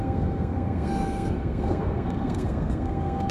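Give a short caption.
Steady low rumble of harbour ambient noise, with a faint steady whine and a few light clicks.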